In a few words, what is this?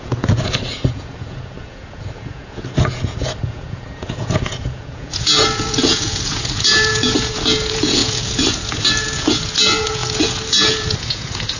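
frying pan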